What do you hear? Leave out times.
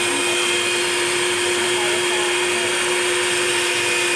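Electric meat grinder's motor running steadily under load while grinding soft food, a constant pitched whine.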